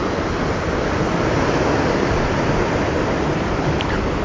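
Ocean surf washing against the rocks of a jetty, a steady rushing noise, with wind buffeting the microphone.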